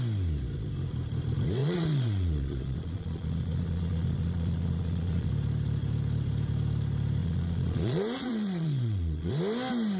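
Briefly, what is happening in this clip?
Kawasaki Z900RS Cafe's inline-four engine running through an Over Racing GP-Performance aftermarket exhaust, stationary at idle with throttle blips.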